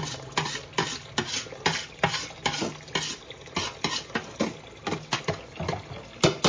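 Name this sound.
spoon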